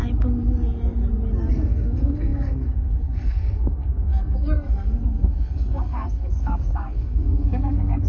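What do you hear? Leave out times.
Steady low rumble of road and engine noise inside a car's cabin as it drives slowly along a street.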